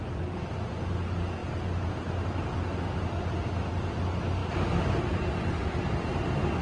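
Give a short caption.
NJ Transit diesel-hauled commuter train running at the platform: a steady low engine rumble with rail noise.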